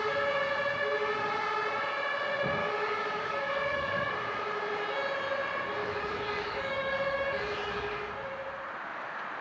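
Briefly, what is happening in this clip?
Fire engine passing on an emergency run.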